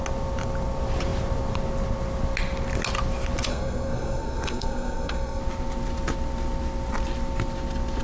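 Scattered sharp metal clicks and taps of a screwdriver and small parts on a Brother KE-430C industrial sewing machine head as its screws are loosened and the collar is taken off, over a faint steady hum.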